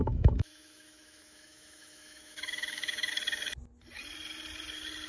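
Cordless drill running steadily with a metal bushing spinning in its chuck as a makeshift lathe, while a hand file held against the part rasps over the motor hum from about halfway in. The drill stops briefly about four seconds in and starts again.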